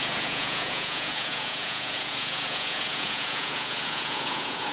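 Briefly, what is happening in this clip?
Water and salmon fry gushing through a large hose into a truck's fish transport tank, over an engine running steadily.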